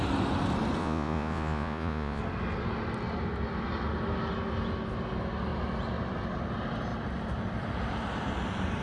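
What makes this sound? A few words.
traffic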